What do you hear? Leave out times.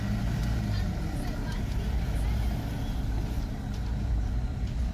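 Vehicle engine and road noise heard from inside a car driving along an unpaved dirt road: a steady low rumble.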